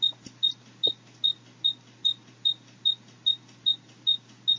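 Short high-pitched chirps repeat evenly, about two and a half a second, over a faint steady low hum.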